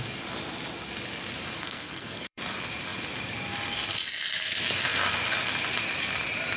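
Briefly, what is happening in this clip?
A paratha sizzling on a hot flat griddle (tawa).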